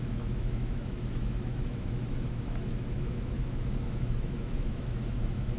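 Steady low rumbling hum with no distinct events in it.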